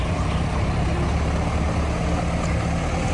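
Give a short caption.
Backhoe loader's diesel engine running steadily, with a deep, even hum.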